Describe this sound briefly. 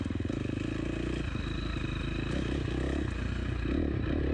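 Dirt bike engine running continuously as it is ridden along rough single track, the throttle rising and easing. Rattles and clatter come from the bike over the uneven ground.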